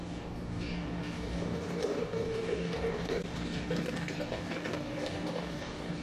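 Boiling water being poured into a blender jar over gelatin powder, a steady pouring and filling sound that grows stronger for about a second from around two seconds in.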